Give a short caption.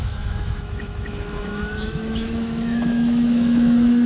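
Electric motor and propeller of a Flex RV-8 60E RC plane taxiing on the runway.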